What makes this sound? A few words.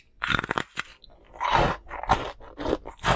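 ice crunching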